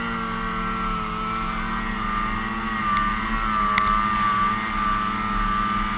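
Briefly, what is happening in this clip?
Snowmobile engine running under throttle, its pitch rising and falling with repeated revs.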